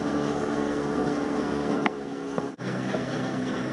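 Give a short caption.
Engine of a motor launch running steadily under way.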